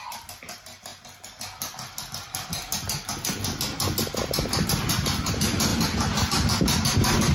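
Battery-powered walking toy unicorn's mechanism clicking quickly and evenly as it walks, growing louder from about one and a half seconds in.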